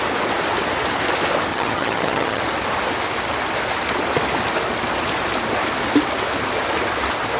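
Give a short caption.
Small rocky stream rushing steadily over boulders and little cascades, a constant loud hiss of water.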